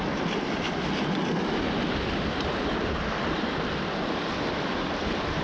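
Shallow, choppy bay water sloshing and splashing around a wader's legs and sand scoop, with wind buffeting the microphone.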